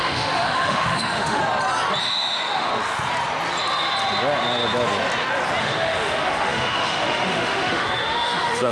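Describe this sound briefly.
Volleyball being played in a large, echoing hall: a continuous din of players' and spectators' voices, with the thuds of the ball being served, passed and hit.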